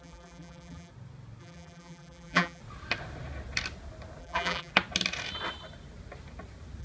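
Solid brass fidget spinner parts, the screw-on arms and bearing cap discs, clinking as they are set down on a wooden table and knock against each other. About six sharp metallic clinks come in the second half, one of them ringing briefly.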